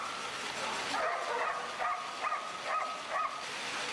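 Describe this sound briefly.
Pit bull-type dogs running on treadmills, giving short high-pitched yelps and barks again and again over a steady rushing noise.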